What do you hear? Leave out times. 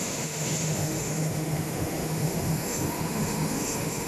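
Concrete batching plant machinery running: a steady mechanical hum with a high hiss and a faint steady whine.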